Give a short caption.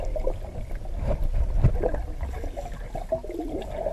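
Muffled underwater gurgling and bubbling picked up by a GoPro in its housing as a swimmer passes through a flooded sea-cave tunnel.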